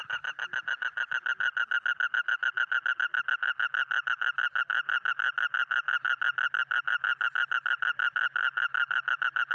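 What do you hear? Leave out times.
Male Asian common toad calling with its throat sac inflated.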